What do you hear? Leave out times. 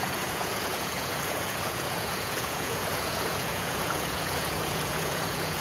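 Stream water running steadily out of a stone culvert, a continuous rushing.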